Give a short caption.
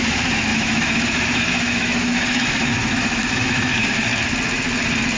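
Chache computerized pattern sewing machine stitching a shoe-upper template.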